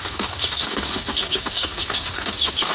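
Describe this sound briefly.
Ducklings pecking feed from a metal basin: a constant patter of bill taps and clicks on the metal.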